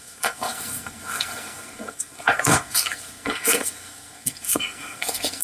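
Sheet of cardstock being creased by hand along a diagonal fold and opened out: soft rustles and scrapes of paper, with scattered light clicks and one sharp click about two and a half seconds in.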